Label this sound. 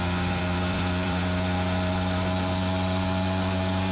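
moped engine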